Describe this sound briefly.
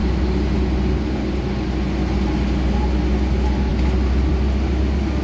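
Scania N94UB bus's rear-mounted diesel engine running under way, heard from inside the saloon, with road and body noise.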